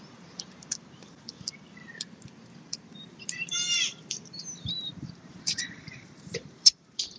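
Short cracks and clicks of boiled crawfish shells being broken and peeled by gloved hands, with one sharp crack near the end. A bird calls in the background, a quick burst of chirps about four seconds in.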